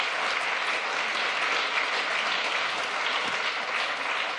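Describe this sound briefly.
Audience applauding steadily after a lecture, many hands clapping together.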